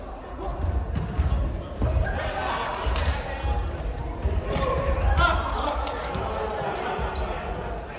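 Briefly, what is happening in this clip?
Volleyball being struck and bouncing on a wooden gym floor, short sharp thuds repeating throughout, with players' shouts echoing in a large hall.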